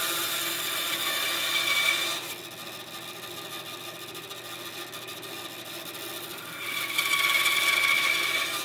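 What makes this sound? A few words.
bandsaw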